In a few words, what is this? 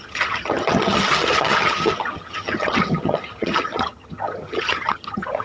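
rustling vegetation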